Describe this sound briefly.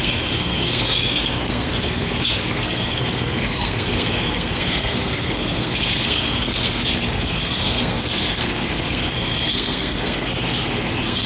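Outdoor waterhole ambience: a steady high-pitched insect drone.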